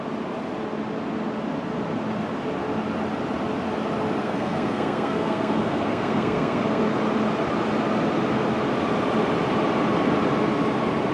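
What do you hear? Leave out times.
Northern Class 331 electric multiple unit running into the platform, its running noise and steady motor tones growing louder as it approaches and draws alongside.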